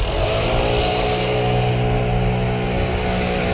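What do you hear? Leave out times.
Travelling noise of a slow vehicle moving along a brick-paved street: a steady low rumble of wind on the microphone and tyres rolling.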